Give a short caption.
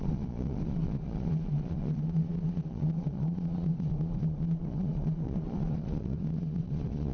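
SGP E1 tram running on its rails, heard from the cab: a steady low hum and rumble of the running gear.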